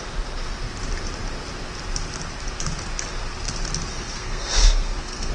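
Typing on a computer keyboard: scattered, fairly faint key clicks, with one louder brief rush of noise about four and a half seconds in.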